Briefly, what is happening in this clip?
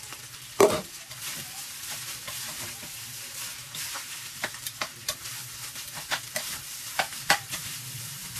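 Cooked rice sizzling in a hot frying pan with garlic while it is scooped in from a metal pot and stirred with a metal spatula.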